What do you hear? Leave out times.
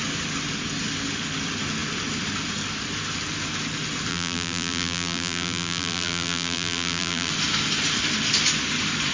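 N-scale model trains running through a fiddle yard: a steady rolling hiss of small wheels on the track over a faint motor hum.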